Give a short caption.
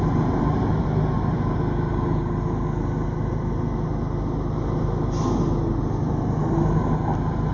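Heavy truck diesel engine running steadily.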